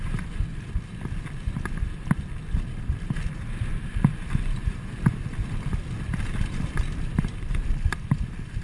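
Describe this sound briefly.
Wind buffeting a GoPro's microphone while a Trek Fuel EX full-suspension mountain bike's tyres rumble over a dirt trail at speed, with frequent clicks and rattles as the bike jolts over bumps.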